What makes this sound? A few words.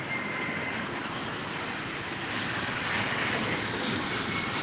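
traffic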